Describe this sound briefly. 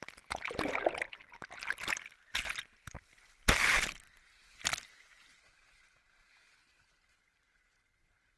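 Water splashing and sloshing right at the microphone of a camera dipping in and out of shallow water, in irregular bursts with sharp clicks.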